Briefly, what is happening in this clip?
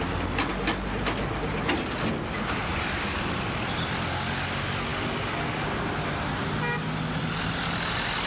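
Scania K410 bus diesel engine running as the bus pulls away, mixed with passing road traffic.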